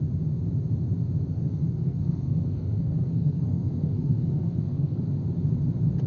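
Steady low rumble of a car's engine and road noise inside the cabin.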